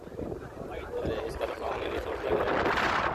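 Sea surf breaking and washing over a rock breakwater, building to a louder surge of rushing water about two and a half seconds in.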